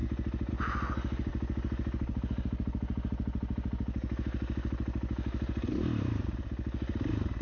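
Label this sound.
dirt bike engine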